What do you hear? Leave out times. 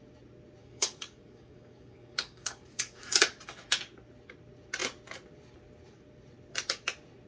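Thin plastic water bottle crackling in sharp, irregular clicks as it is gripped and tipped up to drink from, over a faint steady hum.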